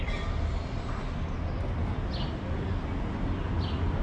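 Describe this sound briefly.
Outdoor town street ambience: a steady low rumble, with a bird chirping again and again.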